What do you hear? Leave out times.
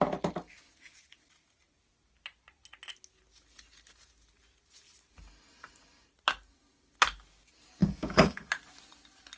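Metal parts of a 1950s Wolf Cub electric drill's gear housing clinking and knocking as they are taken apart by hand.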